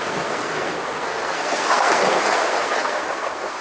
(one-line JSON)
{"title": "El Prat de Llobregat, Espagne - Llobregat - Barcelone - Espagne - Plage de la Roberta", "date": "2022-07-24 14:30:00", "description": "Llobregat - Barcelone - Espagne\nPlage de la Roberta\nAmbiance de la plage, sur la digue, au bout de la piste de décollage de l'aéroport.\nZOOM F3 + AKG 451B", "latitude": "41.28", "longitude": "2.07", "timezone": "Europe/Madrid"}